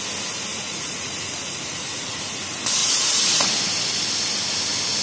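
CNC plasma torch cutting steel plate: a steady hiss from the plasma arc and its gas jet, with a louder, higher hiss for under a second about three seconds in.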